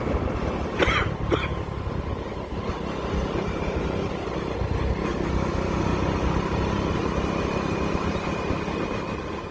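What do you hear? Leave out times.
Motorbike running at steady cruising speed on a paved road, with a continuous low rumble of engine and road noise and faint steady engine tones.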